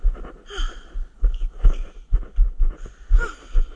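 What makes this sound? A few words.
footsteps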